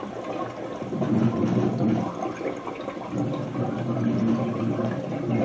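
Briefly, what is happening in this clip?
CO2 gurgling as it bubbles up through hard cider inside a stainless steel corny keg, the gas forced in down the dip tube to carbonate the cider.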